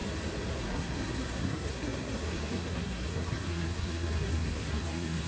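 Freight train of tank cars and covered hopper cars rolling past: a steady, deep rumble of steel wheels on the rails.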